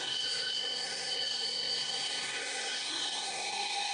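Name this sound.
router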